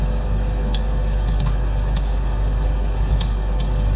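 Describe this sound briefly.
Computer keyboard keys and mouse buttons clicking, in scattered single and paired clicks.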